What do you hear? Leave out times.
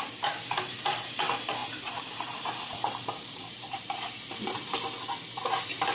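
A metal spoon stirring a thick sauce in an aluminium baking tray: irregular scrapes and taps of the spoon against the tray, with wet squelching.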